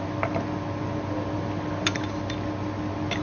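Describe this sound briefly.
A few light clicks and taps from handling a filled pastry and utensils on a wooden cutting board.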